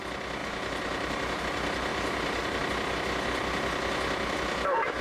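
A fire engine's diesel engine runs steadily with a fast, even low throb, growing louder over the first second.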